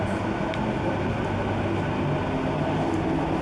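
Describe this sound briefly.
Delhi Airport Express metro train running, heard from inside the passenger car: a steady rumble and hum.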